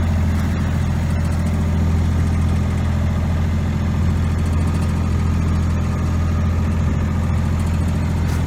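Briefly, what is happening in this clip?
Boat engine running steadily with an even low hum.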